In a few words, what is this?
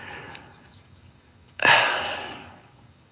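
sigh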